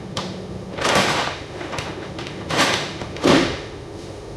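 Kitchen-sink handling noises: two short rustles of a plastic bag, then a sharp knock about three seconds in, the loudest sound.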